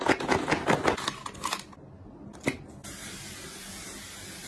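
A quick run of clicks and taps from makeup packaging being handled and a single click, then, about two and a half seconds in, a face mist spray bottle gives a steady hissing spray for about two seconds that cuts off sharply.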